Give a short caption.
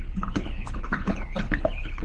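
Small birds chirping.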